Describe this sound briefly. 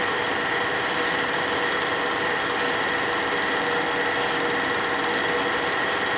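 Film projector running.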